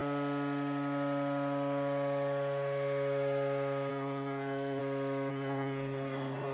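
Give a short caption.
Air raid siren sounding the nightly curfew warning: one long, unbroken wail whose pitch slowly sinks throughout.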